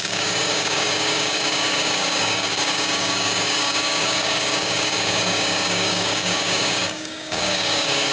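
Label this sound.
power drill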